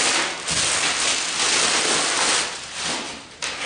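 Thin clear plastic bag crinkling and rustling as a backpack is pulled out of it. It comes in bursts, with a lull about three seconds in.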